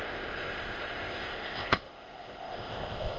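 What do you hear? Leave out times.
Steady wind noise on the microphone.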